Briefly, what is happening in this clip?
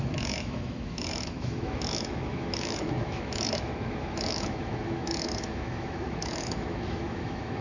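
Socket ratchet wrench being worked in short strokes on a bolt of a cap sealing machine.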